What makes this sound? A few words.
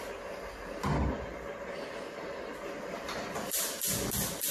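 water tap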